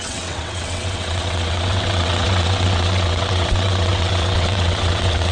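Ford TW-series tractor's diesel engine running steadily with a deep, even drone, growing louder over the first two seconds.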